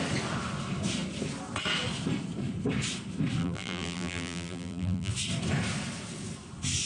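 Heavy metal thuds and clanks from forging machinery working a red-hot blank, several sharp impacts about a second apart over a constant rumble of shop machinery.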